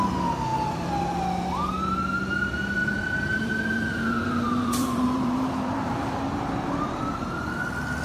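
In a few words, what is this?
ambulance siren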